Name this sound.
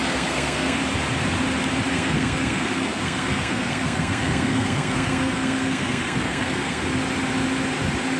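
station ambience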